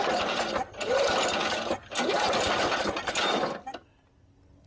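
Lawn mower engine fuelled with washer fluid being cranked on its recoil pull-starter, several pulls in a row, each about a second of cranking with a rising whir, without the engine catching. It stops abruptly about three and a half seconds in, where the engine backfires and the starter rope tears off.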